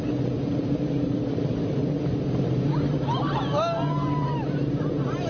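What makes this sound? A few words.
motorboat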